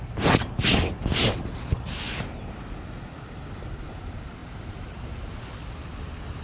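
Jacket fabric brushing against a body-worn camera and microphone, four quick rustles in the first two and a half seconds, then a steady low rush of wind on the microphone and flowing river water.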